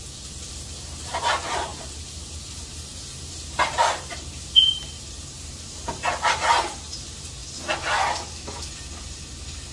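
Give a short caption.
Kitchen knife cutting raw chicken thighs on a wooden cutting board.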